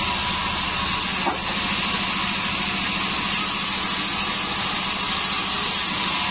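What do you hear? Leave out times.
Large sawmill band saw running steadily while cutting a wooden slab: a constant hum under the hiss of the blade in the wood.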